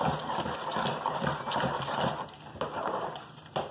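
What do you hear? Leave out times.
A spatula beating thick homemade liquid laundry soap in a plastic bowl: fast, continuous sloshing and scraping strokes.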